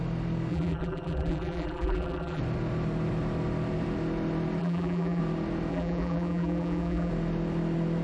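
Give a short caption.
Yamaha YZF-R3's parallel-twin engine breathing through an Akrapovic full-system exhaust, running steadily at cruising speed inside a road tunnel. The pitch holds mostly level, with small rises and dips.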